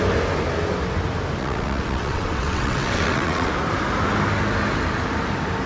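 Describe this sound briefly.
Road traffic in a slow queue: car engines and a double-decker bus's engine running at crawling speed. The hum is steady.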